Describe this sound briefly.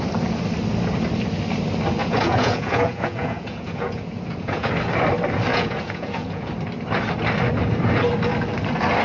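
JCB backhoe loader's diesel engine running steadily under load.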